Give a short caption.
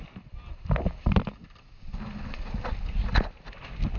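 Strong wind buffeting the microphone over the rush of water and spray along a Class 40 racing sailboat heeled over in storm conditions.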